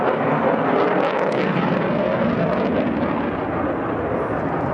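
Jet noise from an F-22 Raptor's twin Pratt & Whitney F119 turbofan engines as it flies past, a steady, even roar.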